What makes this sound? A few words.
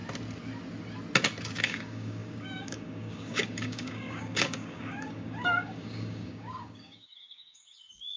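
birdsong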